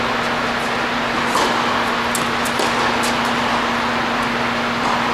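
Tennis balls struck by rackets and bouncing on an indoor hard court during a rally: three sharp pops, at the start, about a second in and a second later, over a steady background hum.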